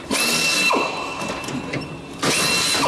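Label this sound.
rivet gun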